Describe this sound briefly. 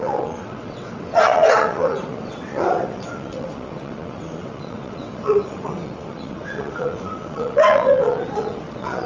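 Dogs barking off and on around a shelter kennel block.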